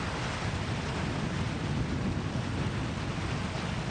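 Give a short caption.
Steady rush of wind across the microphone mixed with water splashing and hissing past the hull of a small boat under way.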